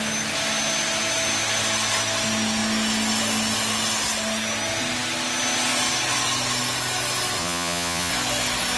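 Electric sliding compound mitre saw running steadily as it cuts through a wooden board. The motor whine dips slightly under load and falls in pitch near the end as the blade spins down.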